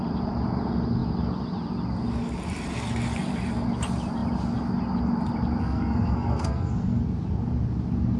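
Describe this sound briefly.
Steady low hum of a boat motor.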